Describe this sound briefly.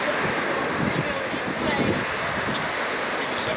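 Wind buffeting the microphone over the sound of ocean surf breaking on rocks below.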